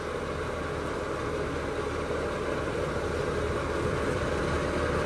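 Diesel engine of a tracked rice combine harvester running steadily as it is driven up onto a low-bed trailer, growing a little louder toward the end.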